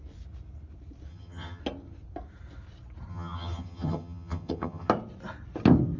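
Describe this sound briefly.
A rubber bearing flange being pushed and worked by hand over the chopper bearing against the combine's sheet-metal chopper housing.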